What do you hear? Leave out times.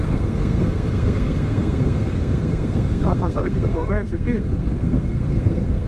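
Steady rush of wind and road noise on the microphone of a motorcycle riding at speed, with the bike's engine running underneath.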